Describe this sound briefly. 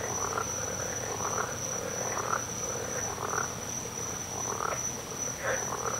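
A chorus of frogs calling.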